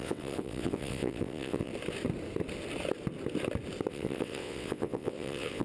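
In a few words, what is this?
fireworks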